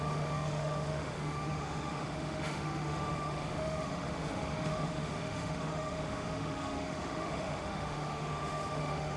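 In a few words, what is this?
machinery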